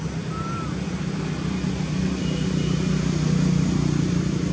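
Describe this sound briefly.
A steady low mechanical rumble.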